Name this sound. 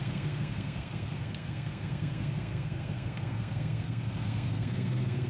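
engine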